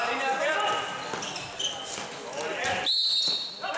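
A handball bouncing amid players' shouting voices; about three seconds in, a referee's whistle blows once, one steady high note lasting just under a second.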